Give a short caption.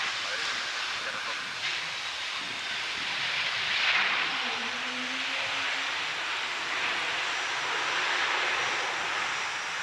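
Airbus A320neo's Pratt & Whitney PW1100G geared turbofans running at approach power as the airliner flies past low and close.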